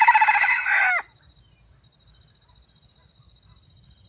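Red junglefowl rooster crowing once, a crow of about a second and a half that falls in pitch at the end. A faint steady high tone continues after it.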